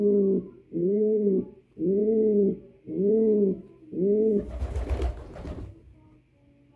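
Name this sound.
pigeon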